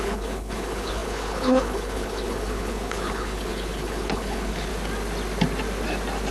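Honeybee colony humming steadily in an opened wooden hive, with a few short sharp clicks as the wooden frames are handled. A single bee buzzes close by for a moment, about one and a half seconds in.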